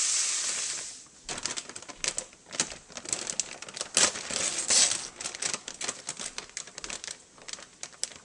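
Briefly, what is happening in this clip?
Onion and celery sautéing in canola oil in a pan, sizzling steadily while a wooden spoon stirs them.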